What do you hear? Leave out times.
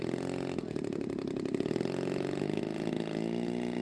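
Engine of a 40% scale radio-controlled Piper Pawnee model.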